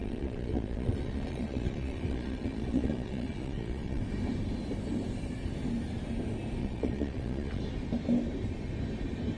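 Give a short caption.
Passenger coaches of an express train rolling past close by, a steady, continuous rumble of wheels on rail.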